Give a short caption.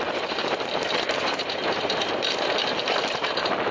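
Steady rushing wind and road noise on a camera riding on a moving bicycle, with motor traffic passing alongside.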